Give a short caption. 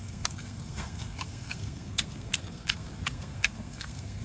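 Eating sounds from a person picking at and chewing rock-grilled fish: an irregular run of sharp clicks and smacks.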